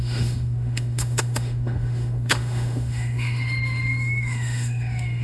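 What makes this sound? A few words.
rooster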